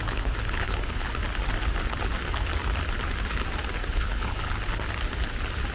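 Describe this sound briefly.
Steady rain falling: an even hiss of rain with scattered sharp, irregular ticks of individual drops striking close by.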